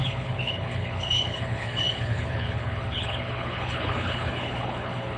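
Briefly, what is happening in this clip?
A steady mechanical hum over a wavering low rumble.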